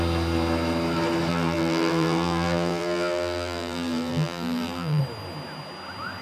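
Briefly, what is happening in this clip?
CNC machine running: the 48 V DC spindle motor hums steadily, with a thin high whine near its 5 kHz PWM drive frequency.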